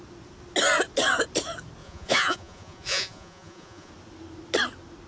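A woman coughing in short harsh fits. First comes a quick run of three coughs about a second in, then another just after two seconds, a faint one around three seconds and a last one near the end.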